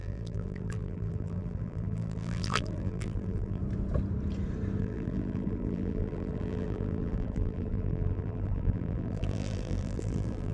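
A steady low motor drone on a constant pitch, with a few small knocks close by.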